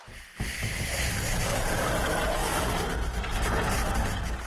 20180225 Sliding door
door, recording